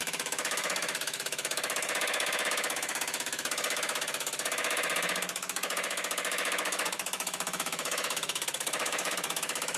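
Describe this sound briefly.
Power hammer with shrinking dies striking a sheet-metal panel in a fast, continuous run of blows.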